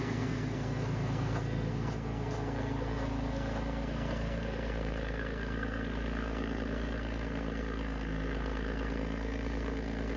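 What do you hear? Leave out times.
Nissan straight-six engine idling steadily. It is heard first over the open engine bay, with a hissy upper layer.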